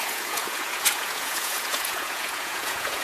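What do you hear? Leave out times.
Steady trickling and running of water, with a few faint clicks and soft knocks from work in the wet mud.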